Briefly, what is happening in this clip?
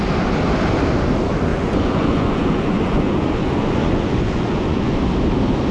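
Rough sea surf breaking and washing over rocks, a steady rush of noise, with wind buffeting the microphone.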